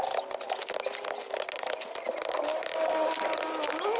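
Gloved hands patting and packing a heap of snow: an irregular run of short crunchy pats and scrapes.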